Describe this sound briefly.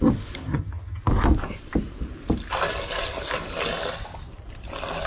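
Maple sap pouring from a plastic container into a plastic collection tank, a steady trickle and splash as the tank fills.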